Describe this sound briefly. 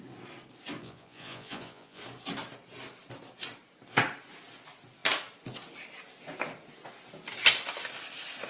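Kraft paper being handled and folded.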